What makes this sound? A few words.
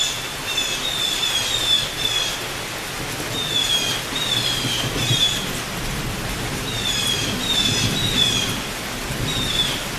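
thunderstorm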